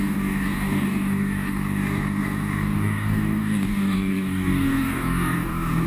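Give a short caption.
Aprilia sportbike engine at speed, heard from on the bike, its pitch climbing and falling with the throttle over steady wind noise.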